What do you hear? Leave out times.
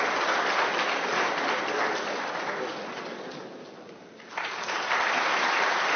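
An audience applauding.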